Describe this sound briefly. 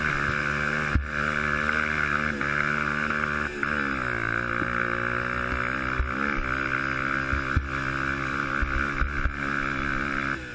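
Youth racing quad's engine running hard, its pitch rising and falling as the throttle is worked.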